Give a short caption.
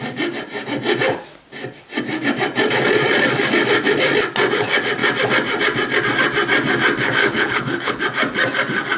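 A hand coping saw cutting through wood in rapid, even back-and-forth strokes.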